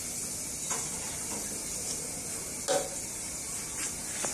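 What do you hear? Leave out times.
Fried rice being stir-fried in a wok: a metal spatula scrapes and clanks against the pan a few times.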